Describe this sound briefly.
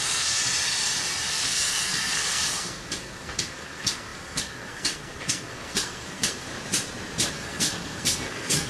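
Ex-GWR 57xx pannier tank steam locomotive working a passenger train past: a stretch of steam hiss.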